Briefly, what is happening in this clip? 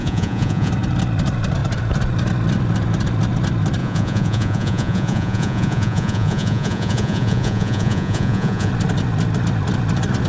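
1979 Suzuki GT550's air-cooled two-stroke three-cylinder engine idling steadily.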